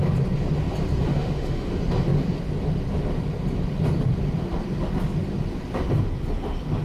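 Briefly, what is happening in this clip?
Kamikochi Line electric train running, heard inside the passenger car: a steady low rumble of wheels on rail.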